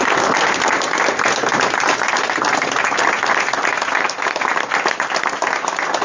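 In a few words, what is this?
applause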